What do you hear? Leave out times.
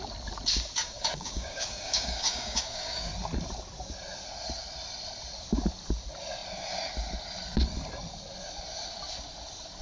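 Muffled water noise picked up by a camera in an underwater housing.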